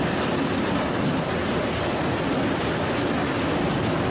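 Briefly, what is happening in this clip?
Heavy rain falling in a steady, dense hiss.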